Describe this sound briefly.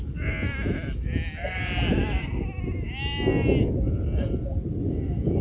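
A large flock of sheep bleating, with many overlapping calls one after another from different animals, over a steady low background noise.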